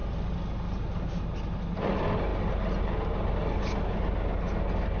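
Fishing boat's engine running steadily with a low hum, with a louder rushing noise joining it suddenly about two seconds in.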